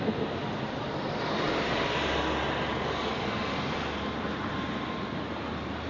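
City street traffic noise, with a vehicle passing that swells about one and a half seconds in and fades slowly.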